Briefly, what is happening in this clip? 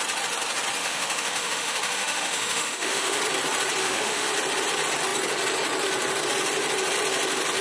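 Heavy engine lathe running with a four-jaw chuck, its tool turning down a metal bar. This is a trial cut along the job to check whether the machine cuts a taper.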